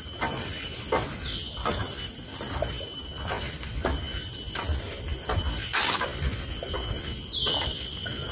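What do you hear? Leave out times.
Steady high-pitched drone of insects in tropical forest, with a hiker's regular footsteps on the trail underneath.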